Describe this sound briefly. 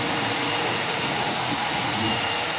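Handheld electric polisher running steadily, its pad working along the edge of a granite countertop.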